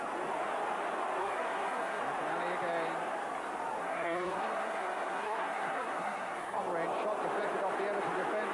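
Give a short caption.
Football stadium crowd: a steady din of many voices, with singing and chanting among the terraces.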